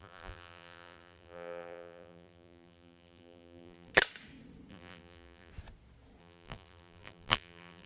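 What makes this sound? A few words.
air rifle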